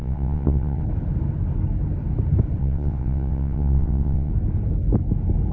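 Steady low rumbling noise with a few faint, brief knocks.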